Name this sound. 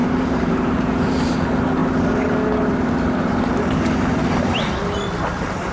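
boat engine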